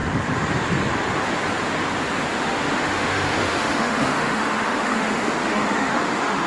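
Steady road traffic noise, with a low engine hum in the first half.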